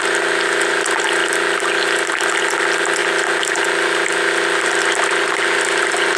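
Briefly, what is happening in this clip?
Keurig K-Select coffee maker mid-brew: a thin stream of coffee pouring and splashing steadily into a mug, over the steady hum of the machine's pump.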